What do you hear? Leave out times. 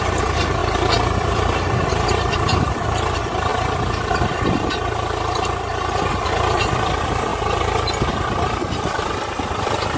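Swaraj 855 FE tractor's three-cylinder diesel engine running steadily under load while pulling a disc plough through the soil.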